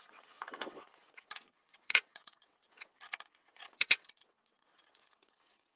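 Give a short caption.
Small bandsaw being worked by hand while its blade tracking is set: the upper wheel turned with the blade on, giving scattered light rubbing and metallic clicks.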